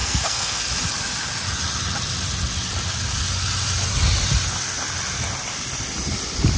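Steady outdoor background hiss, with brief low rumbles against the microphone about six and a half seconds in.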